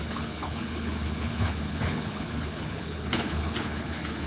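Diesel engine of a Volvo long-reach excavator running steadily as its boom and arm move, with a few short knocks, the clearest about three seconds in.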